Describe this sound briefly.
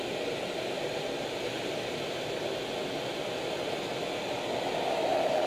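Steady rushing jet and airflow noise inside the cockpit of an F/A-18F Super Hornet in flight.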